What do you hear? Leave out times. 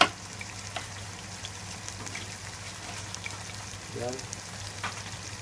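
Steady sizzle of food frying in a pan, with a few sharp knife taps on a cutting board as a red chili is sliced.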